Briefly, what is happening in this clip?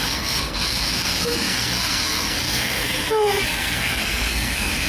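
Toothbrush scrubbing a child's teeth over a steady faint hiss, with three short falling vocal sounds from the child.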